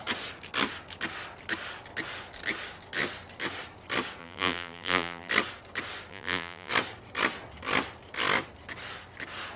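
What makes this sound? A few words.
spray bottle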